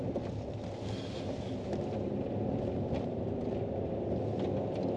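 Vehicle driving along a road: a steady low engine and road hum, with a few light knocks.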